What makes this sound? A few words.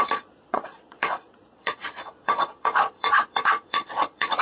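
kitchen utensils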